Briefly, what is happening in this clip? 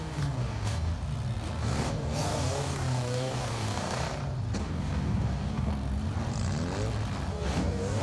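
Several demolition-derby car engines revving hard, rising and falling in pitch, with repeated sharp bangs of the cars crashing into one another.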